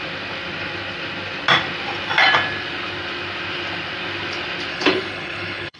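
Kitchenware clinking: three sharp, briefly ringing clinks, the second a quick double, over a steady background hiss that cuts off abruptly near the end.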